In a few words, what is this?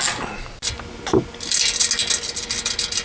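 ratchet wrench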